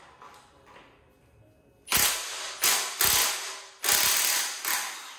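Cordless impact wrench hammering on the crankshaft pulley bolt of a Toyota 4A-GE 16-valve engine, trying to break the bolt loose. After a few light clicks, it runs in three bursts of about a second each, starting about two seconds in.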